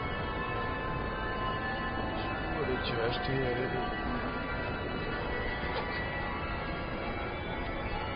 Arrondissement, Lyon, France - Carillon de l'hôtel de ville
Carillon 65 cloches -Place des Terreaux à Lyon - Zoom H6 micros incorporés X/Y